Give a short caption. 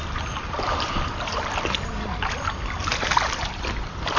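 Steady low wind rumble on the microphone, with scattered light clicks and rustles from a spinning rod and reel being handled.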